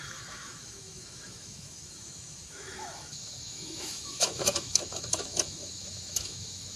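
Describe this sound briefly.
Insects trilling steadily in the background.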